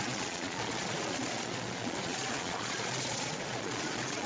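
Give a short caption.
Steady wash of water splashing and lapping in an indoor swimming pool.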